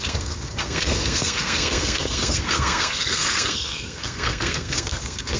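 Handling noise from a covered camera carried while walking: irregular rustling, soft knocks and thumps, with a light jangle and footsteps.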